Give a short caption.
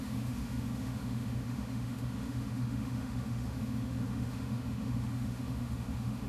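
Tomato masala sauce with milk just stirred in, sizzling in a non-stick frying pan as it is stirred with a spatula. A few sharp clicks of the utensil against the pan.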